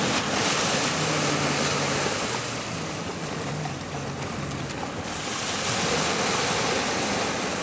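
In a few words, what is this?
surf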